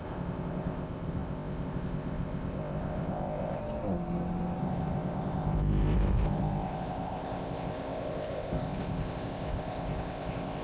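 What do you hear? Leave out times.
Alpine A110's turbocharged 1.8-litre four-cylinder engine running hard at high revs, heard from inside the cabin, with its pitch stepping at gear changes: up as far as fifth gear.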